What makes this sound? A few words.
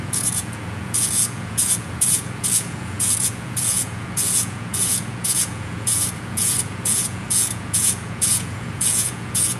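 ratchet wrench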